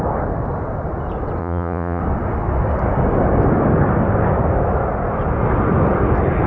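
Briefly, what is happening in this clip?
Airbus A330-223 jet with Pratt & Whitney PW4168A turbofans on final approach and landing: loud, steady jet engine noise.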